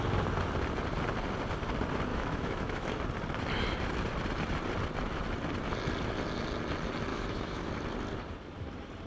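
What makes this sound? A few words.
motorcycle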